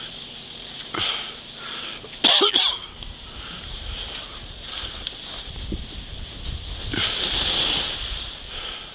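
Skis sliding and scraping over packed snow while skiing downhill, with a longer, louder scrape about seven seconds in. A short, sharp, very loud burst about two and a half seconds in stands out above it.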